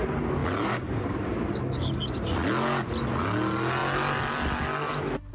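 Monster truck's supercharged V8 engine revving hard, its pitch falling and climbing several times, then cutting off abruptly about five seconds in.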